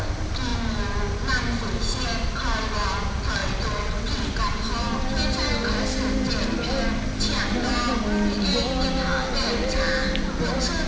站前路, Taimali Township - Square outside the station
Square outside the station, Station Message Broadcast, Traffic sound, gecko, Dog barking, People walking in the square, birds sound
Taitung County, Taimali Township, 站前路2號, 15 March 2018